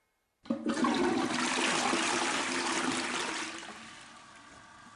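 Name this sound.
toilet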